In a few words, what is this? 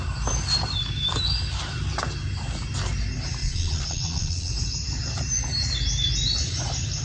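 bird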